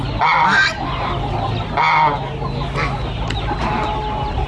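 Chickens calling: two loud calls, about half a second in and about two seconds in, with softer clucking between and after.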